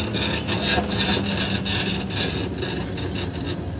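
Vintage tram running along its tracks: the steady rolling noise of steel wheels on the rails over a low, steady motor hum.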